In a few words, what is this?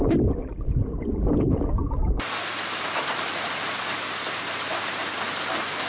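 rain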